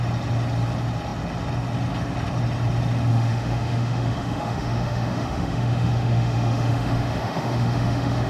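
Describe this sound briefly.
Arbos 125 combine harvester with its Perkins six-cylinder diesel running steadily under load while cutting and threshing wheat, growing gradually louder as the machine draws near.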